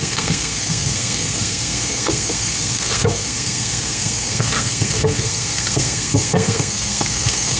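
Steady sizzle of diced peppers, onions and andouille sausage frying in a skillet, with about a dozen irregular sharp pops.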